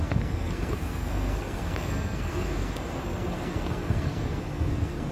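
Idling diesel engines of parked double-decker buses, a steady low rumble.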